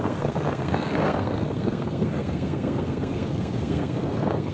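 Motorcycle running at road speed, with wind rushing over the microphone and road noise as it rides along.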